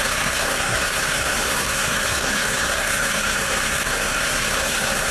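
BMW E92 328i's inline-six engine idling steadily, with a faint steady high tone. The power steering pump is running on fresh fluid, and its whine is almost completely gone.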